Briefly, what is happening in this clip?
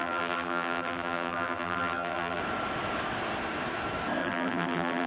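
F-35B Lightning II's F135 jet engine running with a steady high whine over a loud rush of jet noise.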